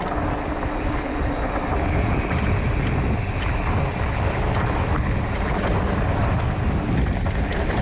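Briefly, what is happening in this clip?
Wind rushing over the microphone and a mountain bike's tyres rolling fast down a dirt trail, with occasional knocks as the bike hits bumps.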